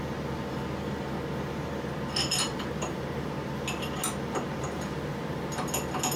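Light metallic clinks and taps of steel tools and parts being handled at a mini metal lathe's chuck and adapter plate. A couple come a little before the middle, one just after, and a quick cluster near the end, over a steady low hum.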